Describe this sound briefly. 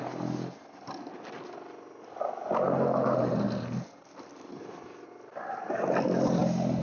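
Toro Power Clear e21 60-volt brushless battery snow blower, its steel auger and motor running under load as it chews through and throws snow. It comes in five separate runs with a low steady hum, the first two the longest, dropping away between runs.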